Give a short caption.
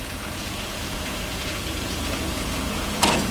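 Steam locomotive injector being started.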